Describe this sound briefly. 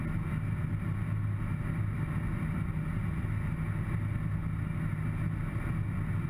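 Avian Adventurer homebuilt light aircraft's engine and propeller droning steadily in flight.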